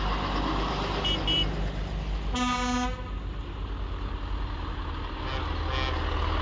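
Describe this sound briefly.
Old vehicles driving past one after another, their engines rumbling louder and softer as each goes by. Horns toot over them.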